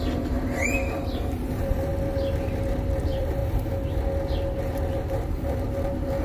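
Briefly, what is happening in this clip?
A steady hum with one constant, unchanging tone over a low rumble.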